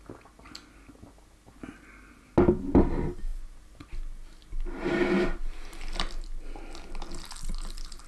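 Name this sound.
noodles stirring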